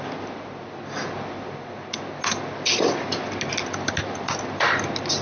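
Computer keyboard being typed on: short, irregular key clicks, starting about one and a half seconds in.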